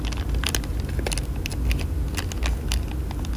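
Thin plastic peel pouch of a sterile cell strainer crinkling and crackling as gloved hands open and handle it: faint, irregular clicks and rustles over a low steady hum.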